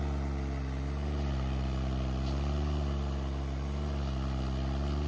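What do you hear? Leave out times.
Swaraj 855 FE tractor's three-cylinder diesel engine held at high revs under heavy load, straining to drag a loaded sugarcane trolley out of a pit.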